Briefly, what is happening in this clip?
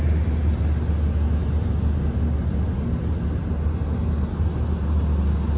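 Road noise inside a moving car's cabin.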